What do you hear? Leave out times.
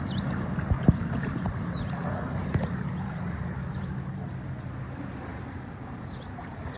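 An engine running steadily with a low drone, with a few sharp clicks scattered through it.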